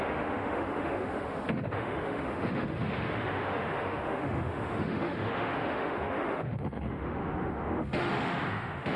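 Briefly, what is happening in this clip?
Artillery fire and explosions: a continuous battle rumble with sharper gun reports now and then.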